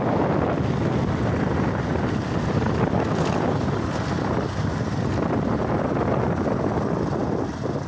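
Wind buffeting the microphone over the rumble of a ride along a rough road, easing off near the end.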